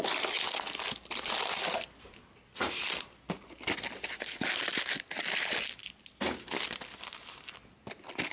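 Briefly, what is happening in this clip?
Plastic shrink wrap on sealed trading-card hobby boxes crinkling and tearing under a hand as the boxes are handled and unwrapped.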